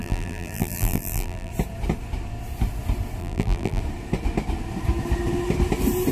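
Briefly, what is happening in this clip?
Meitetsu 2200-series and 3100-series electric train pulling away from the station: a motor whine rises in pitch as it accelerates over a quickening clatter of wheels on rail joints.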